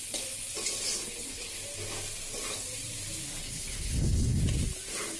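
A steel spatula scraping and stirring a dry, crumbly fish and spice mixture as it fries in an aluminium kadai, over a steady sizzle. A brief low rumble comes about four seconds in and is the loudest sound.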